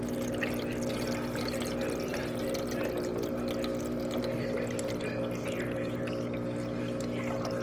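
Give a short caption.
PetSafe Drinkwell pet water fountain running: its pump hums steadily while water trickles and splashes over the spout.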